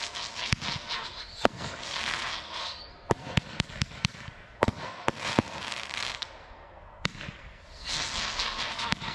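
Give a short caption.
Brothers Zodiac firework going off: a long rapid run of sharp bangs, with hissing between them and short rising tones.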